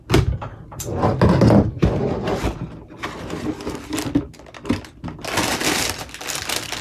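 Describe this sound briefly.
Plastic LEGO pieces clicking and clattering as they are handled and pressed together, with stretches of rustling and crinkling.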